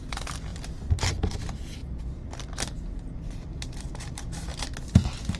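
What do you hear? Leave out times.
The wrapping and cardboard of a trading-card hobby box being torn open and handled: a run of tearing and crinkling crackles.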